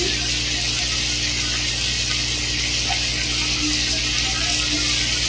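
Boiled meat and browned onion sauce sizzling steadily in a frying pan on a gas burner as the sauce cooks down and thickens.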